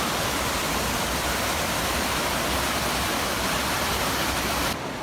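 Mountain stream rushing over boulders and rocks, a steady hiss of running water. Near the end it drops suddenly to a quieter, duller rush.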